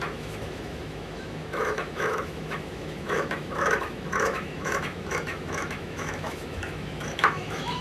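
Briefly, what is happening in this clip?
Large tailor's shears cutting through cloth: a run of short snips, a pause.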